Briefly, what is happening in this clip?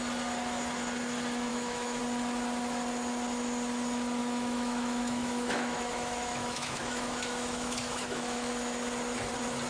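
Hempel CP-500 automatic woodturning and sanding lathe running: a steady motor hum with a few sharp clicks from its mechanism.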